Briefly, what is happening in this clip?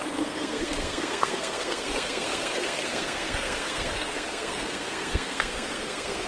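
Shallow rocky stream flowing and splashing over stones, a steady rush of water, with a few soft low thumps here and there.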